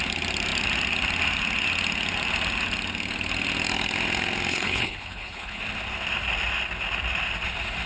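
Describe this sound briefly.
Motorcycle riding at speed, its engine note rising steadily as it accelerates.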